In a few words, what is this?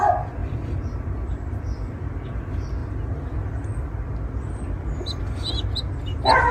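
pigeon squab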